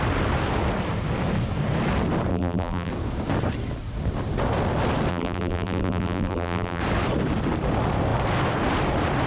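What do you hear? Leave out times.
Wind rushing over the microphone of a skier going downhill at speed. It is loud and steady, dipping briefly a few times.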